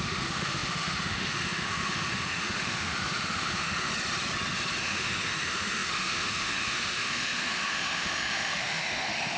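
Austerity 0-6-0ST saddle tank steam locomotive rolling slowly into the platform with its train: a steady rumble and hiss, without a beat.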